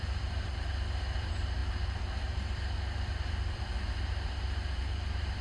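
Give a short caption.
Towboat's diesel engines running with a steady low rumble as it pushes barges slowly forward.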